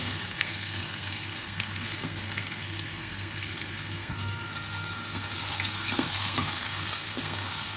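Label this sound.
frying onions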